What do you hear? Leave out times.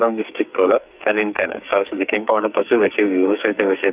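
Only speech: a man talking over a telephone line, the voice thin and narrow-band.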